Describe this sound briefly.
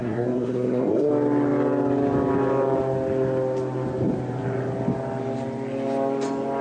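Propeller engine of an aerobatic plane flying loops overhead, its pitch sliding up and down and its sound swelling and fading as it turns.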